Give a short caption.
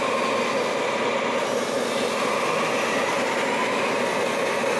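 Radio-controlled model trucks driving in sand, their motors whining and rising and falling in pitch with the throttle over a steady hum.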